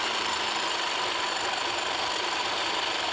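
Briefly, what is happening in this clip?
Corded reciprocating saw running steadily, its blade cutting through a metal exhaust pipe.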